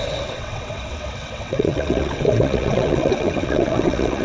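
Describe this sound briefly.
Underwater sound through a camera housing: scuba divers' exhaled regulator bubbles gurgling and crackling, with faint high gliding whistles from dolphins.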